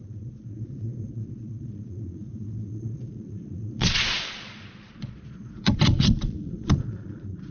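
A single gunshot about four seconds in, sharp, with its echo trailing off for about a second. About two seconds later come a few quick sharp clacks, and one more shortly after. A steady high whine runs underneath.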